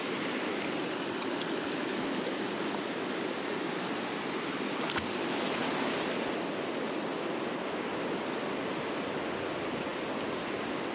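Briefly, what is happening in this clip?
Swift mountain river rushing over boulders and through riffles, a steady wash of water noise.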